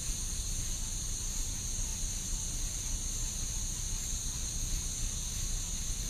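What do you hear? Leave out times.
A steady high-pitched insect chorus trilling without a break, over a low rumbling background.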